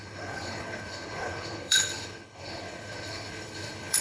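A steel spoon clinks once against a dish about two seconds in, with faint room noise around it.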